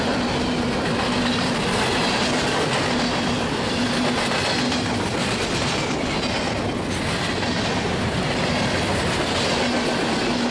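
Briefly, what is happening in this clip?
Freight train cars (covered hoppers, tank cars) rolling past close by: a steady rumble of steel wheels on rail, with clicks of the wheels over rail joints and a low hum that comes and goes.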